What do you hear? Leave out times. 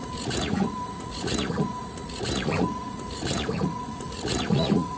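Braille bead-insertion head on a CNC sign engraving machine, working along the rows and setting beads into a sign plate.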